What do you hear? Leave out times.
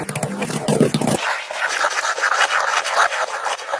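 Coloured pencil scratching on paper in quick shading strokes.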